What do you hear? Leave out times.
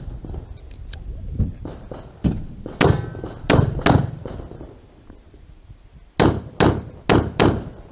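Semi-automatic pistol fired in rapid strings of shots on a practical-shooting stage.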